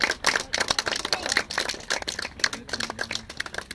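Audience applauding: dense, irregular hand-clapping that thins out only slightly toward the end.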